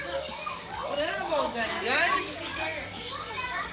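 Young children's high voices talking and calling out.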